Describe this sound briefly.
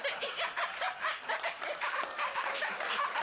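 Audience laughing.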